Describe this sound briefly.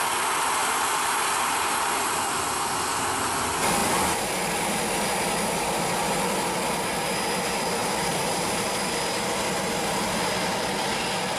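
Twin-engine narrowbody jet airliner at takeoff power: a steady, loud jet noise as it rolls and climbs away.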